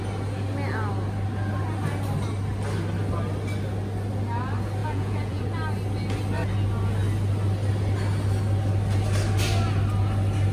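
Busy shop ambience: faint voices of other shoppers over a steady, loud low hum.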